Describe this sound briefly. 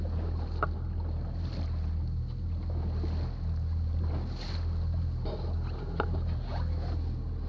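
Rigid inflatable boat's engine running steadily at trolling speed, a low drone, with a few sharp knocks over it.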